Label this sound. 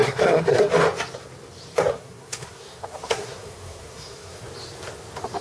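hand saw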